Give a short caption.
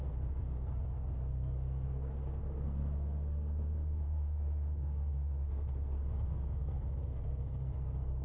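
1974 VW Super Beetle's rebuilt 1915cc air-cooled flat-four engine running steadily under way, heard from inside the cabin as a loud, even drone.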